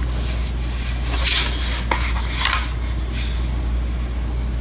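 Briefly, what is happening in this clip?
Handling noise as a plastic Bison Airlighter fire starter is turned over by hand.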